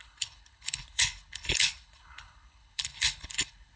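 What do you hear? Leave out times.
Small metal tools of a Toggle Tools Mini multi-tool being slid and toggled in and out by hand, giving a string of irregular sharp clicks, some in quick pairs. The mechanism is malfunctioning, its tools coming off their track.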